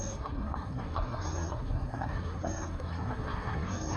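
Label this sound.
squirrel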